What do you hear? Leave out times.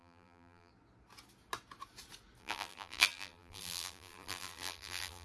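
Handling of a plastic DVD case.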